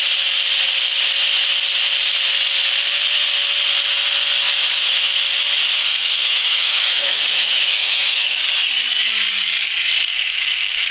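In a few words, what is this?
angle grinder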